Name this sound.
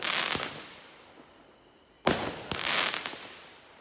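fireworks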